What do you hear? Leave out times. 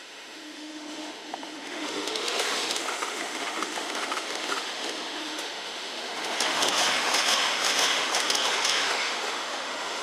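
N-scale model trains running on the layout.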